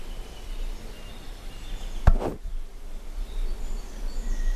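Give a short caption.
Outdoor ambience: a steady low rumble on the microphone.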